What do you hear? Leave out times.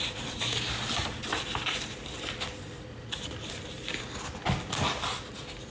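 Paper pages being turned and handled.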